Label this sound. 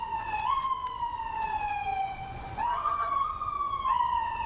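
siren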